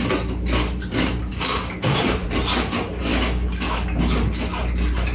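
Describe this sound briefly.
Chewing crunchy Doritos tortilla chips: irregular crisp crunches, some sharper than others.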